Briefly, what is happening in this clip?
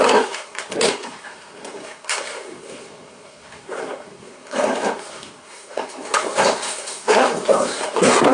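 Plastic parts of a cordless stick vacuum cleaner being handled, pulled apart and clicked together.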